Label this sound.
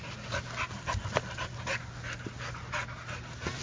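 dog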